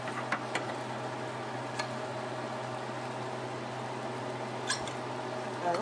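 Food frying in a stainless pan, a steady sizzle over a low constant hum, with a few light clicks and knocks from utensils.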